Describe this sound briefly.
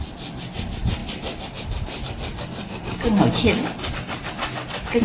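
Serrated bread knife sawing through a crusty loaf of homemade bread in rapid, even back-and-forth strokes, the blade rasping against the crust and crumb.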